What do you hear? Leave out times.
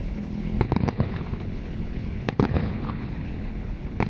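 Aerial firework shells bursting in a continuous run of booms, often several in quick succession.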